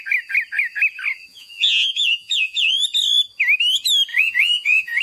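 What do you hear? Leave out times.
Chinese hwamei (Garrulax canorus) singing: loud, rapid phrases of quick slurred whistled notes, each phrase repeating one note shape many times before switching to another, broken by short pauses.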